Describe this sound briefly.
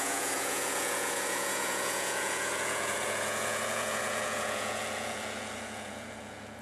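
A two-seat paramotor trike's engine and propeller, flying past overhead.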